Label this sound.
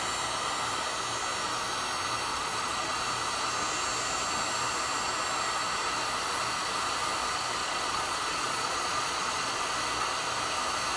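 heat gun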